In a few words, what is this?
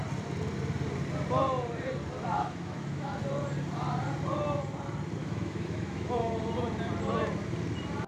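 voices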